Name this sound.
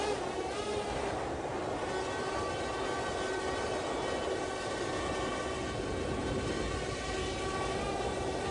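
hum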